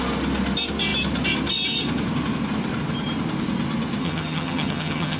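Busy road traffic of motorcycles and cars in a jam, with several short horn honks between about a half and one and a half seconds in.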